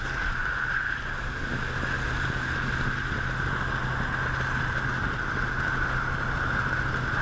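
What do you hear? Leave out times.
Triton TR186 bass boat under way, its outboard motor running steadily under the rush of water and wind at a camera mounted low on the hull.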